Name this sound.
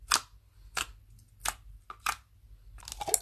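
slime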